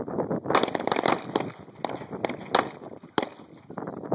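Pistol shots: a quick, uneven string of several sharp reports, starting just under a second in, over steady wind noise on the microphone.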